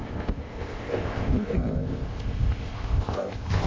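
Wind buffeting the microphone over a steady low rumble of surf on a beach, with faint voices in the background.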